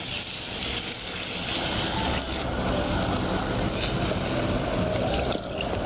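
Water poured from a brass jug into a hot clay cooking pot, a steady hiss that stops about five and a half seconds in.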